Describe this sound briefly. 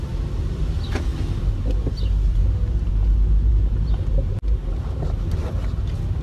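Low, steady engine and road rumble inside the cabin of a 2006 Volkswagen Jetta being driven, with a few light clicks and knocks from the interior.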